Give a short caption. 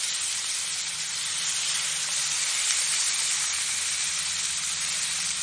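Steaks sizzling in a hot ridged grill pan over a fire.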